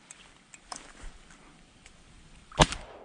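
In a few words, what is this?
shotgun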